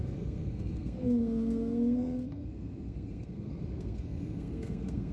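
Steady low rumble of airliner cabin noise heard from a window seat in flight. About a second in, a louder humming tone with a slight dip in pitch stands out for a little over a second, then stops.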